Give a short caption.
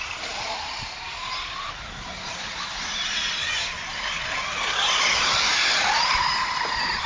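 Several 1/8-scale RC truggies racing, their small engines whining and rising and falling in pitch as they accelerate and brake. A short beep sounds a few times.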